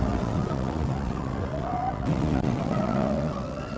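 Inverted steel roller coaster train running along the track overhead, its rumble swelling about two seconds in, with people's voices and yells wavering over it.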